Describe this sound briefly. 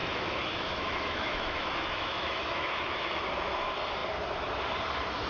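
Wind buffeting the microphone with a low rumble.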